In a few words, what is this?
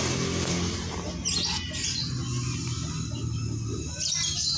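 vehicle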